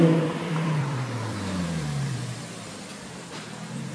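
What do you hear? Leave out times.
Audi R8 Spyder engine revving as the car pulls off.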